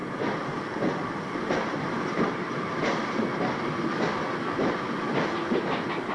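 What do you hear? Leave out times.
K1 Pacific-type steam locomotive working a commuter train away from a station, its exhaust beating in a fast even rhythm.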